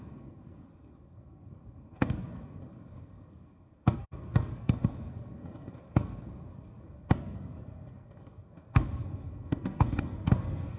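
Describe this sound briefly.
Aerial fireworks shells bursting with sharp bangs, each trailing off in a rolling echo. About a dozen bursts come at uneven intervals.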